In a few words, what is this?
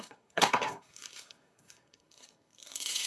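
candy packet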